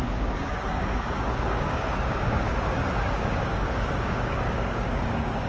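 Steady road and wind noise from a vehicle driving along, a heavy low rumble under an even rushing hiss.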